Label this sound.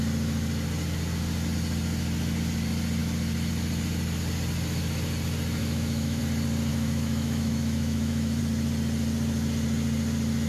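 truck engine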